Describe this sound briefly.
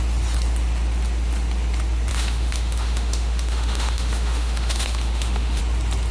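Paper and tape being handled while crafting.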